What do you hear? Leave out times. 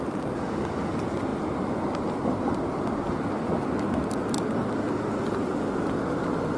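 Wind buffeting the microphone outdoors.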